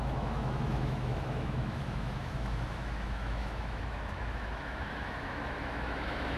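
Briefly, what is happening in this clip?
Cars passing on a wet road, their tyre hiss building and fading several times over a steady low traffic rumble.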